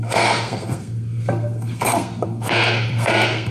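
Chef's knife cutting raw butternut squash into cubes on a cutting board: a run of short slicing strokes, about two a second, some ending in a sharp tap of the blade on the board. A steady low hum sits underneath.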